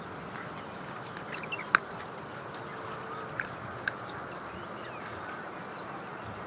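Steady outdoor background hiss with faint bird calls, and a few sharp clicks, the loudest about one and a half seconds in.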